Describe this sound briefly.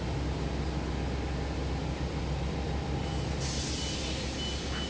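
Cabin sound of a 2012 Gillig Advantage low-floor bus at a stop, its engine running steadily.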